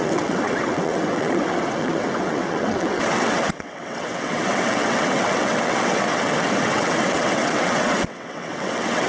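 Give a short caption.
Whitewater pouring over a river weir: a loud, steady rush of churning water.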